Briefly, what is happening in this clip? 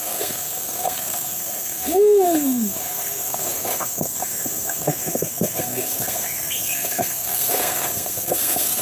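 Footsteps pushing through tall grass and brush, with stems and twigs crackling in short irregular clicks, over a steady high insect drone.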